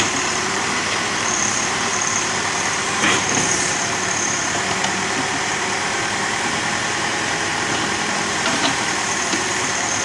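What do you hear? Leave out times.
Case 580 Super L backhoe loader's diesel engine running steadily as the bucket works.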